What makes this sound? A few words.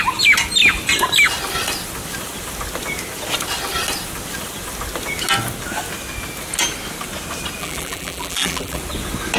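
chicken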